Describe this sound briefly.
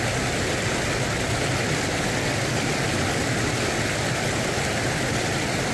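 Steady rush of river water spilling over a low weir and flowing past the bank.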